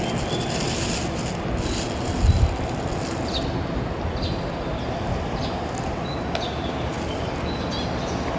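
Steady outdoor background noise with a single low thump about two and a half seconds in and a few faint, brief high chirps later.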